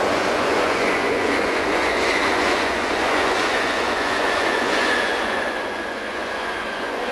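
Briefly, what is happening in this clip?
Boeing 767-300 jet airliner landing: the noise of its twin turbofan engines grows as it approaches.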